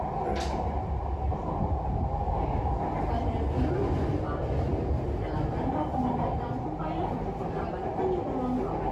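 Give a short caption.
Jakarta MRT train running, heard from inside the passenger car: a steady rumble from the wheels and running gear.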